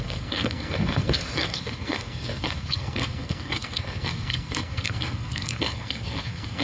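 Close-up crisp crunching and chewing of a bitten raw cabbage leaf, as irregular crackly crunches throughout.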